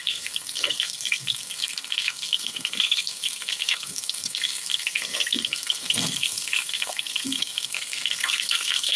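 Battered chicken pieces deep-frying in a wok of hot oil: a faint, dense crackle of spattering oil, with a few louder pops spread through.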